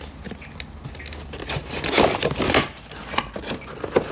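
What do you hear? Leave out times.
Cardboard box being opened and unpacked by hand: flaps and inner cardboard insert scraping and rustling, with irregular sharp knocks and the crinkle of plastic wrapping.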